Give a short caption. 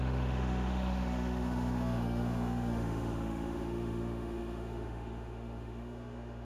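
Diesel tractor engines running under load while pulling disc harrows: first a red Swaraj tractor running steadily.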